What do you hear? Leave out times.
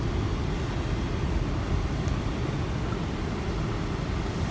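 Car driving on city streets, heard from inside its cabin.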